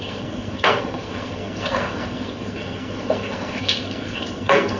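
Utensil stirring chicken in coconut-milk curry sauce in a frying pan: wet, sloshing stirring with sharp clacks of the utensil against the pan, the two loudest about half a second in and near four and a half seconds in.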